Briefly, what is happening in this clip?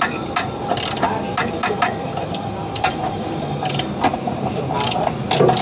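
Ratchet wrench clicking in short irregular runs as a socket is turned on the clutch pressure-plate bolts.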